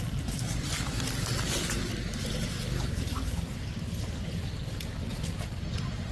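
Low, steady rumble of wind buffeting the microphone, with scattered short clicks and rustles.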